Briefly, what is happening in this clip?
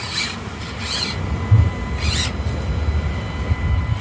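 Small 1:24-scale Axial SCX24 RC crawler driving over rock: a faint steady whine from its little electric drivetrain under a low rumble, with tyres scraping and scrabbling on the stone in about six short, scratchy bursts.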